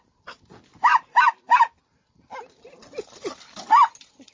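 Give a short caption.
Small dogs barking and yapping in play: short, high-pitched barks in quick runs of two to four.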